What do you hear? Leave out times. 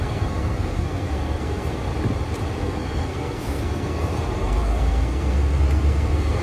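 1999 Toyota Camry engine running with the car standing still, a steady low rumble heard from inside the cabin.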